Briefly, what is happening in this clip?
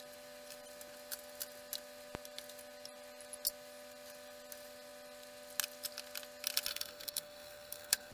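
A metal knife clicking and scraping against the inside of a glass loaf pan.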